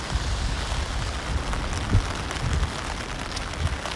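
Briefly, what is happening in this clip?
Steady rain falling on wet pavement and road.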